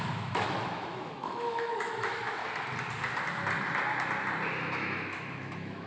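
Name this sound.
tennis racket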